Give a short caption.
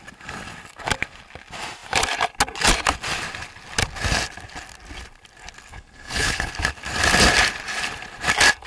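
Camera brushing and scraping through tall grass and weeds.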